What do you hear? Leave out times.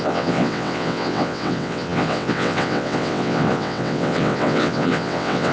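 Rolled newspaper tubes rustling and tapping against a cling-film-wrapped plastic basin as they are joined and woven by hand, in irregular light clicks and rustles.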